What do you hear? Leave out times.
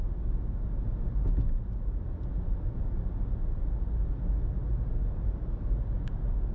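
Car driving on city roads.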